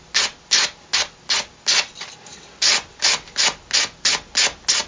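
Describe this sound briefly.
A sanding sponge rubbed by hand over a 3D-printed plastic part.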